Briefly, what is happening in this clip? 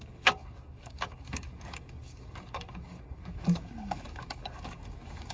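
Intake manifold and its intake ducting knocking and clicking against the engine as it is worked loose by hand, with irregular sharp knocks over a steady low rumble.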